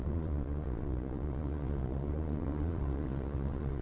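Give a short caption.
2022 Jeep Compass Latitude with its 2.4-litre MultiAir four-cylinder under way, a steady low road and engine rumble.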